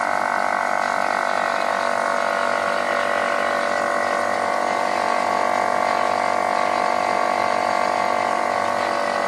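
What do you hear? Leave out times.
Small beer pump running steadily, circulating beer through an inline carbonation stone: an even hum made of several fixed tones that does not change.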